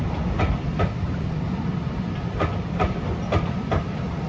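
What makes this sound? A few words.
train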